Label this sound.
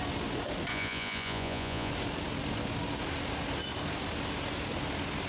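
wheel hub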